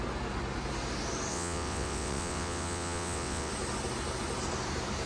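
Foden recovery truck's diesel engine running steadily, a low even hum.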